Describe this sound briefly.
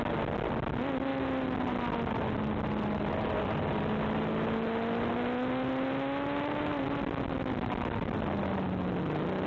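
Sport motorcycle engine at speed, its pitch rising and falling with the throttle through the bends and jumping sharply a few times as it shifts gear, over rushing wind noise.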